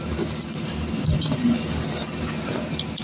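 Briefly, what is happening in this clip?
Sheet of paper crinkling and crackling as it is folded and creased by hand, in scattered short crackles and ticks.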